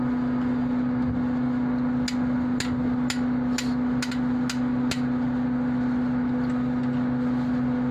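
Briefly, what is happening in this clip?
Loud, steady machine hum on one low note, with irregular sharp metal clicks and taps in clusters over it. The clicks come from hand tools and metal parts on the bolted casing of a screw compressor being dismantled.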